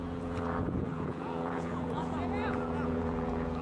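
A steady engine hum, an idling motor running at constant speed with several even tones. Shouting voices come and go over it.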